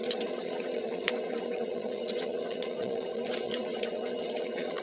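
Small, scattered clicks and taps of stiff paperboard puzzle pieces being handled and slotted together, a few sharper ones in the first half, over a steady hum.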